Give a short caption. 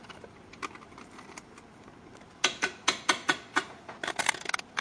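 Metal guide rods and fittings of a Wicked Edge Gen 3 Pro knife sharpener being handled, clinking and clicking. A few separate clicks come first.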